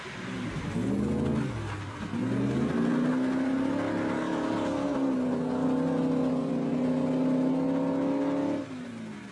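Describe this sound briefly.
1966 AC Cobra's V8 revving hard as the car pulls away and slides, the note rising and falling in several surges.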